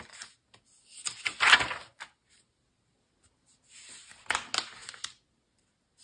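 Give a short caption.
Ballpoint pen writing on paper over a low steady hum.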